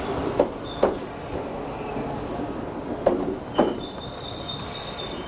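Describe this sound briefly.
Nagano Electric Railway 1000 series electric train rolling slowly past on its articulated bogies.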